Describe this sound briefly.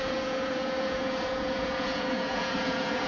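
Radio-controlled scale model helicopter flying at the field: a steady whine from its engine and rotors, swelling and sweeping in tone as it passes back and forth.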